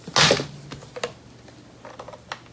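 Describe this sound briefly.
A power cable and plug being handled and plugged into a knitting-machine selection box: scattered small clicks and rustles.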